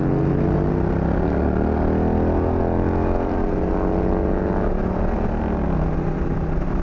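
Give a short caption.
Honda Rebel 1100 DCT's parallel-twin engine under way, accelerating.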